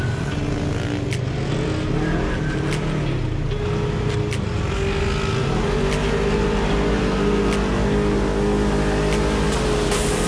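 Polaris RZR 1000 side-by-side engine running under throttle while climbing through soft sand. Its pitch rises and falls with the throttle over a steady low rumble.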